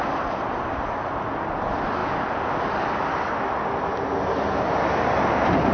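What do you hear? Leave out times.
Steady motorway traffic: tyre and engine noise from cars and lorries swelling and fading as each one passes.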